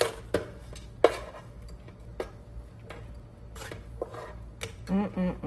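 A metal spoon scraping and clinking against an air fryer basket and a bowl as cooked broccoli is scooped out, in scattered knocks. The loudest knock comes about a second in.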